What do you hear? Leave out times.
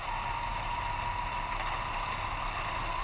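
B-Mod dirt track race car's engine running steadily, heard from inside the cockpit, its pitch wavering only a little.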